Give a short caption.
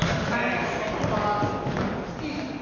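A basketball game on a hardwood gym floor: the ball bouncing as it is dribbled, over indistinct voices of players and onlookers calling out, echoing in the large hall.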